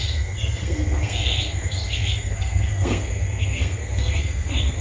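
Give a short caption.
Dense, continuous high-pitched chirping, many short chirps overlapping without a pause, over a steady low hum.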